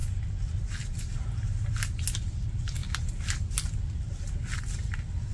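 Scattered light clicks and rustles of gloved hands handling parts at the bottom of an aluminium engine block, irregular and a few per second, over a low steady hum.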